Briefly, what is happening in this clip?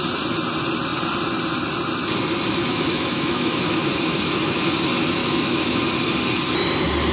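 Twin-turboshaft H-60-series helicopters running on the ground with rotors turning, heard in several clips joined by abrupt cuts.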